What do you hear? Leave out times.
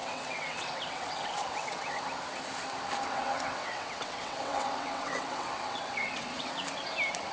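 Outdoor ambience of small birds chirping and singing over and over, with a faint low hum that comes and goes.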